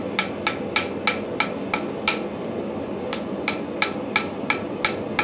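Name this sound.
hammer and anvil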